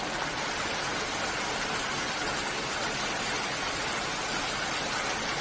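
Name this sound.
rain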